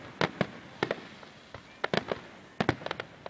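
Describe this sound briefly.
Fireworks display: aerial shells bursting in rapid clusters of sharp bangs and crackles.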